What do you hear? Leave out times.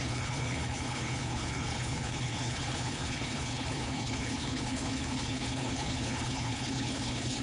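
Chevrolet Camaro engine idling steadily through its exhaust.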